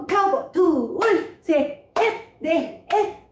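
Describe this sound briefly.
A woman counting the exercise beats aloud in Korean, one short word after another.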